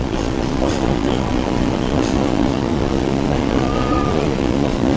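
Hakone Tozan Railway electric train running through a tunnel, heard from inside the front car: a steady rumble of wheels on rail with a few light clicks. About three and a half seconds in, a faint short squeal from the wheels.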